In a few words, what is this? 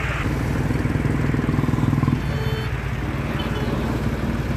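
tractor engine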